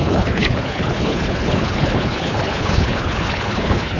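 Shallow river running over stones, with wind buffeting the microphone in a low, fluttering rumble.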